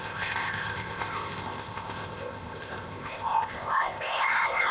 Schiemond, Rotterdam, Nederland - People playing soccer
People playing soccer on public sports fields in Schiehaven, Rotterdam.
Recorded with Zoom H2 internal mics.